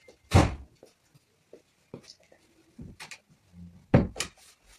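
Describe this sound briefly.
A few scattered knocks and thumps.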